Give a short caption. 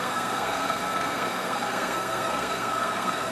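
Kearney & Trecker horizontal milling machine running under a steady cut, its 3.5-inch high-speed steel shell mill face-milling a cast iron part. An even machine drone with a steady high-pitched whine through it, cutting smoothly and easily.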